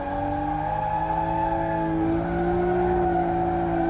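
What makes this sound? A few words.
car engine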